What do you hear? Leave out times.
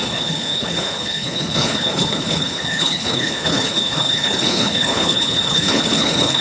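Steam-hauled train of open wagons rolling slowly over curved dockside track, its wheels squealing in a high-pitched, slightly wavering whine. Beneath it is a low rumble that grows louder as the train comes closer.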